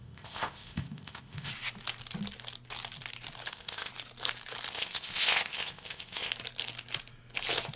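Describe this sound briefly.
Foil wrappers of 2017/18 Upper Deck SP Game Used Hockey card packs being torn open and crinkled, with clicks and taps of the card box and cards being handled.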